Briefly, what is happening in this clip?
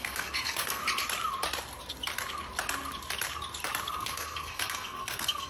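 Speedball rackets striking the tethered ball in a fast doubles rally.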